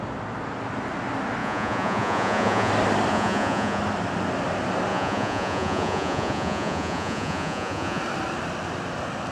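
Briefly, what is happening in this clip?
Street traffic noise.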